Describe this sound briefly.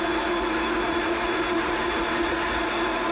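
High-powered blender motor running as it purées cilantro, chili and lime juice into a chutney.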